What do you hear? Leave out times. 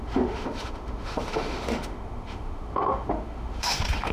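Handling clatter on a portable propane grill.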